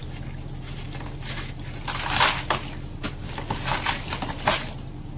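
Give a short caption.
A block of sand-cement crushed and crumbled by hand into a bucket of water.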